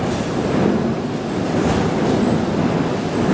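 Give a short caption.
Concealed-hinge production machinery running: a continuous mechanical din packed with frequent sharp metallic clicks and clacks.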